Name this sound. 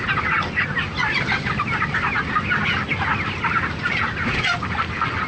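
chicken flock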